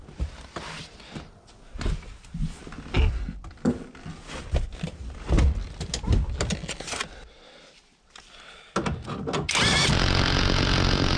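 Clunks and knocks of a car seat and its bolts being handled and fitted into a stripped car interior. About nine seconds in, a loud steady noise starts, the loudest thing here, runs for about three seconds and cuts off suddenly.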